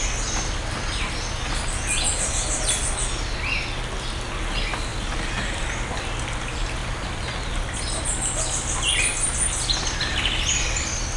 R. da Alegria - Lot. Nova Itaparica, Itaparica - BA, 44460-000, Brasilien - Dawn at Sacatar